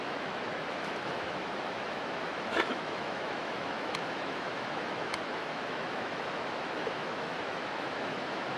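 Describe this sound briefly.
Steady rush of the Umpqua River running high.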